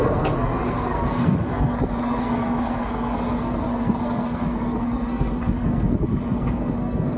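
Street traffic noise: a low rumble with a motor vehicle's engine humming at one steady pitch from about half a second in, as if running in place, with a few faint clicks over it.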